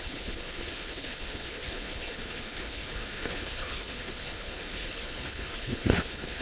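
Steady low rumble with hiss, background noise of an open game drive, with no distinct event. A voice begins near the end.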